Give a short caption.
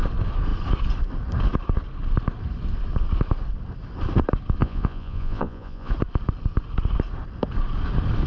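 Canyon Strive 6.0 enduro mountain bike riding down a rough bike-park trail, heard from a chest-mounted camera: a steady rumble of tyres over dirt with constant irregular rattles and knocks from the chain, suspension and frame.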